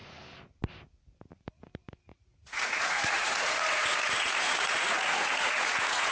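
Skateboard wheels rolling on asphalt with a steady rush that stops abruptly about half a second in, followed by a few sharp knocks. Then loud applause cuts in suddenly about two and a half seconds in and keeps going.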